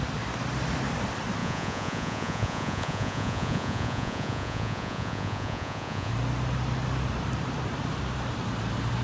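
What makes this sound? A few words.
surf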